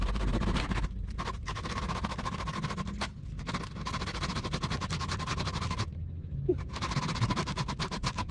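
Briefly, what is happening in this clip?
Hand pruning saw cutting through a birch log: runs of fast rasping strokes, the teeth clicking rapidly through the wood, broken by short pauses.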